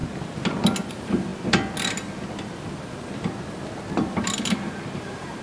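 Hand socket ratchet clicking in three short runs of quick clicks as its handle is swung back and forth to turn a bolt.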